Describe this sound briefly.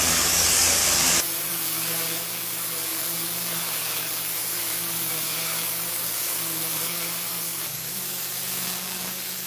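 Pressure washer lance jet blasting wet stone paving slabs: a loud, steady hiss of water spray on stone with a steady low hum underneath.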